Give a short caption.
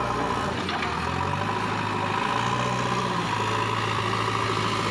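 Diesel engine of a JCB 3DX backhoe loader running under load while its front bucket pushes soil.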